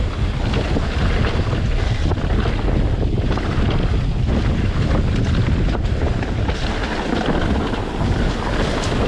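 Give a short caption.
Wind buffeting the microphone of a mountain bike's camera during a fast downhill run, a steady heavy rumble, with tyres on the dirt trail and frequent short knocks and rattles from the bike over rough ground.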